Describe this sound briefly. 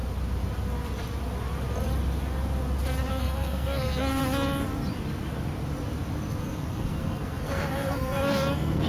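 Honey bee swarm clustered on a pine branch, many bees buzzing in a steady hum. Now and then single bees fly close past, their buzz swelling and wavering in pitch.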